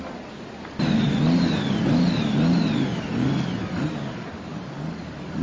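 Police motorcycle escort riding past: starting suddenly about half a second in, a loud pitched sound rises and falls in pitch again and again, then fades near the end.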